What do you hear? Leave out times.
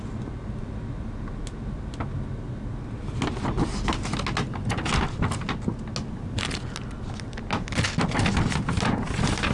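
Small plastic bags and packaging crinkling and rustling as they are handled, in irregular bursts, with scattered light clicks.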